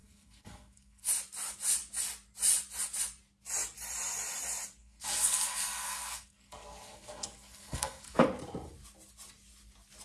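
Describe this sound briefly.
Aerosol cleaner sprayed onto a motorcycle's rear brake caliper: a run of short hissing spurts.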